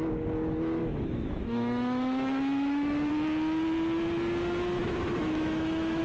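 Superbike engine pulling hard under full throttle while riding. The engine note dips about a second in, then climbs steadily for about five seconds before falling away near the end as the throttle closes.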